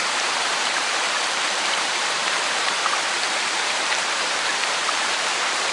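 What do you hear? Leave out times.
Steady rain falling on banana leaves and dense leafy crops: an even, unbroken hiss with faint scattered drop ticks.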